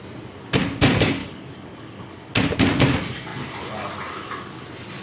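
Kitchen knife striking a cutting board while preparing garlic: four loud knocks in two pairs, the first pair under a second in and the second about two and a half seconds in.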